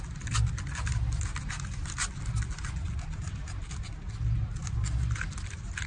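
Small knife cutting and scraping into the flesh of a pineapple as it is hollowed out: irregular crunchy, wet scraping strokes, a few louder ones about two and five seconds in, over a steady low rumble.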